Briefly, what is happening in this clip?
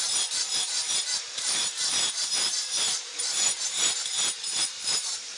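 Small stones being abraded into miniature shivling shapes: a rapid, rough rasping scrape of tool on stone.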